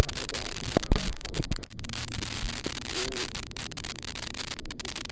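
Steady wind rumble and hiss on the camera microphone, broken by several sharp knocks from the camera being handled while a small fish is landed.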